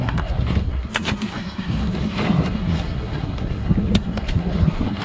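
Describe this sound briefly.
Wind buffeting the microphone and water sloshing around a small outrigger fishing boat, a steady low rumble, with scattered sharp clicks and knocks throughout.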